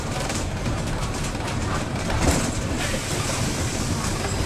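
City bus cabin noise while moving: a steady low rumble from the engine and road, with rattling from the bodywork and one sharper knock about two and a half seconds in.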